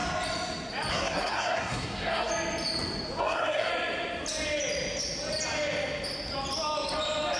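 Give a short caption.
Basketball being dribbled on a hardwood court in a large, echoing hall, with sneakers squeaking and players and spectators calling out.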